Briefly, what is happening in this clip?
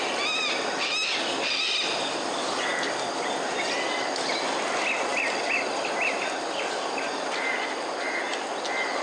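Birds calling from a roosting flock.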